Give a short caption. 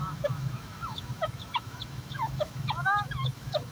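Grey francolin giving faint, soft, short call notes, scattered irregularly, some sweeping down in pitch, over a low steady hum.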